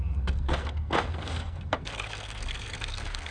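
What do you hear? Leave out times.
Raw carrots and chunks of potato, green pepper and onion dropped by hand into an empty aluminium pot, a run of sharp clatters and knocks against the metal.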